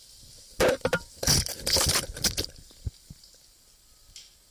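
High-pressure water jet spraying and splattering into a restaurant's greasy sump pit. It comes as a short loud burst about a second in and a longer one from about a second and a half to nearly three seconds, with lower steady noise between and after.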